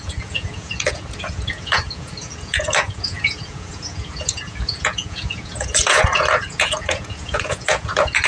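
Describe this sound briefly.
Plastic balls in a Tower of Tracks cat toy clicking and clattering in their tracks as a kitten bats at them: scattered single clicks.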